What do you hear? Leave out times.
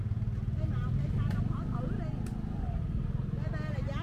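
Busy outdoor market lane: scattered chatter of vendors and shoppers over a steady low rumble of motorbikes riding slowly between the stalls.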